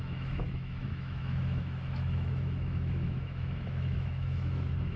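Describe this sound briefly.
Steady low drone of a fishing boat's engine running.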